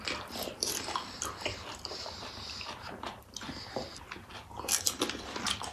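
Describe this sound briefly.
Mouthfuls of pani puri being chewed.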